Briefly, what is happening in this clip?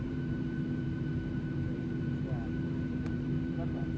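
Boeing 737-600's CFM56-7B jet engines at taxi power, heard inside the cabin: a steady low rumble with a constant engine whine.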